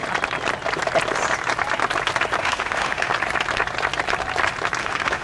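Crowd applauding, many hands clapping steadily.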